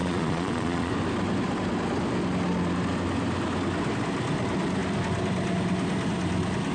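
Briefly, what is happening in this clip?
Kubota DC-70 combine harvester's diesel engine running steadily as it cuts and threshes ripe rice, mixed with the engine of a tracked rice-sack carrier running close alongside.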